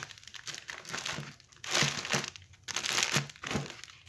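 Plastic wrapping on a pack of paper napkins crinkling in several short bursts as it is handled and pushed into a bag, with the bag rustling.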